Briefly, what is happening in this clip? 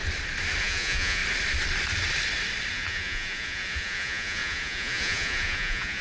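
Rushing whitewater of a creek at high water, heard from a kayak running the rapids.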